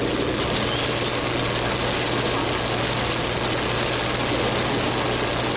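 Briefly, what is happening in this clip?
Steady low machine-like hum with a constant hiss, unchanging throughout.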